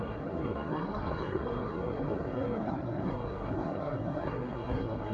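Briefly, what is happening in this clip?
Wind buffeting the microphone of a moving motorcycle, over its engine and road noise, loud and steady.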